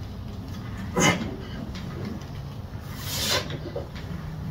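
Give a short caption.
A man's hard breathing during heavy barbell back squats.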